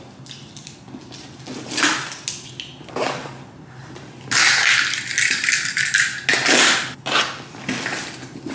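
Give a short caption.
Rustling, clicks and light clattering of belongings being handled and packed into a bag.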